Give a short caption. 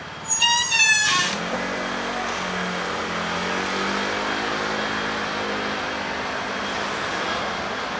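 City street traffic noise.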